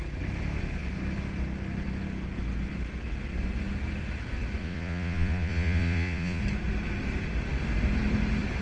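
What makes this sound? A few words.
scooter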